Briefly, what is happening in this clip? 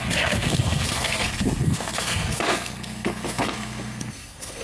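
An engine running steadily at one even pitch.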